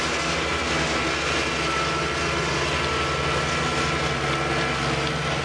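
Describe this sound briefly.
Bobcat skid steer's diesel engine running steadily under load while its hydraulic motor turns a finish mower through a PTO shaft, cutting grass.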